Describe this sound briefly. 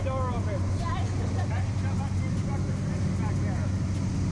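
Steady engine and propeller drone heard inside the cabin of a small jump plane climbing toward jump altitude.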